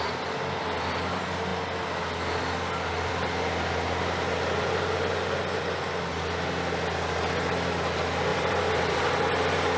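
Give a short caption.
Komatsu PC490 long-front demolition excavator's diesel engine revving up under hydraulic load as the boom and shear swing.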